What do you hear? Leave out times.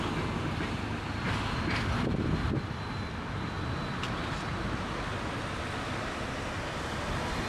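A VR train passing over a level crossing: a steady rumble with the clacking of its wheels over the rails.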